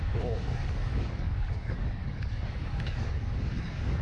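Wind buffeting the microphone of a bike-mounted camera while riding a road bike into a strong headwind: a steady, loud low rumble.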